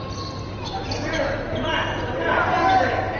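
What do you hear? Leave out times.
Basketball game on a gym's hardwood court: the ball bouncing and other short, sharp knocks, with players and spectators calling out, all echoing in the large hall.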